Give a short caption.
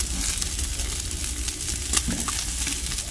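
Eel pieces sizzling on a charcoal grill, a steady hiss, with scattered sharp clicks of metal tongs handling the pieces on the grate.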